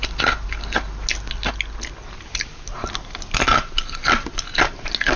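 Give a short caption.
Wasabi-coated dried green peas being bitten and chewed: a dense run of sharp, crisp crunches, with a few louder cracks now and then.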